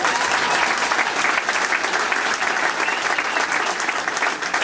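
Crowd applauding: dense, steady clapping that breaks out all at once.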